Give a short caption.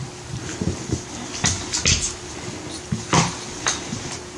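A kitten tussling with a tinsel-trimmed graduation hat on a foam play mat: scattered light knocks, bumps and rustles, about half a dozen of them.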